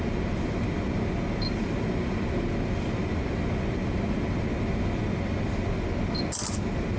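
Steady low rumble of a lake freighter's engines and machinery, heard aboard while the ship is underway. Near the end there is one sharp double click.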